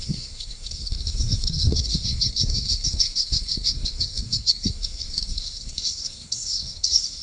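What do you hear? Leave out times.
Swiftlets twittering in a dense, fast chatter of high chirps from a swiftlet house.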